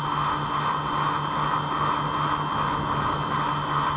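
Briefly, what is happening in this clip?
Twin motors and propellers of an RC airplane droning steadily in flight, heard from a camera on board the plane.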